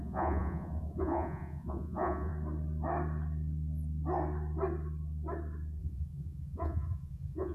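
A dog barking repeatedly, about one bark a second, the barks coming further apart near the end, over a steady low hum.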